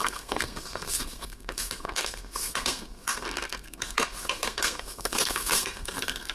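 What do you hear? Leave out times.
A cardboard-backed plastic blister pack being torn open by hand.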